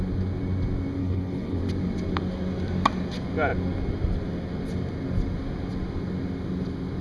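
A tennis ball bouncing on a hard court and then struck with a backhand: two sharp pops under a second apart, the racquet hit the louder, over a steady low background rumble.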